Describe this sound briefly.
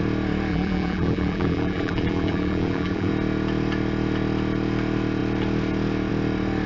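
Tractor engine running at a steady throttle, powering a tractor-mounted backhoe as it digs, with a few light knocks.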